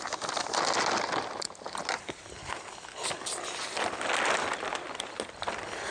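Nylon tent fabric of a Stone Glacier SkyDome 6P rustling and crinkling as plastic clips are snapped onto its pole, with a few sharp clicks, the loudest near the end.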